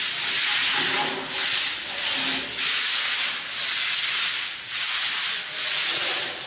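Paint roller on a long pole rolled up and down a wall. It makes a hiss that swells and fades with each stroke, roughly once a second.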